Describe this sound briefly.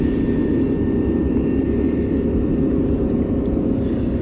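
An engine running steadily with an even low hum that holds one pitch, with a few faint clicks over it.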